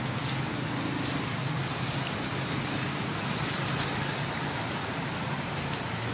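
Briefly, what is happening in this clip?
Steady outdoor background noise, a low rumble under a broad hiss, with a few faint clicks.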